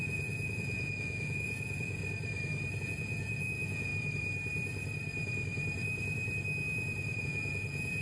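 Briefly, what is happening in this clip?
Heavy marine diesel machinery running steadily: a dense low rumble with a high, steady whine over it.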